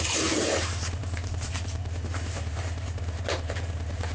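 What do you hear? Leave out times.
A mailing package torn open by hand.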